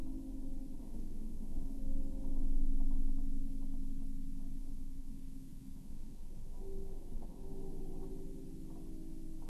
Daugailiai, Lithuania, flag pole drone
Windy day. Three flagpoles at monument. Drone of a single pole captured with geophone.
Utenos apskritis, Lietuva, 5 March 2021